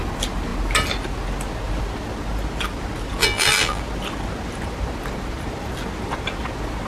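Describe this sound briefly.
Cutlery clinking and scraping against a plate.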